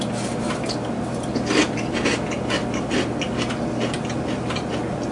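Someone chewing a mouthful of dry Kellogg's Cinnamon French Toast Frosted Flakes: a quiet, irregular run of crisp crunches and crackles.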